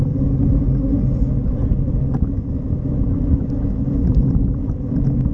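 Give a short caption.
Wind buffeting the microphone of a rider-mounted camera on a cyclocross bike, with a steady rumble and frequent rattles and knocks from the bike jolting over rough grass.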